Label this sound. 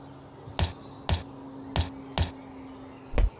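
toy egg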